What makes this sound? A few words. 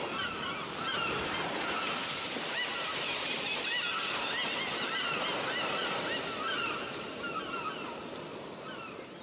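ocean surf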